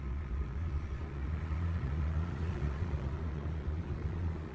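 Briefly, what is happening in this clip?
A customised mini motorcycle's hydraulic suspension set-up: a steady low mechanical hum.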